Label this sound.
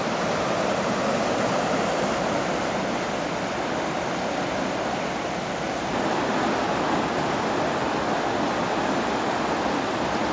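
river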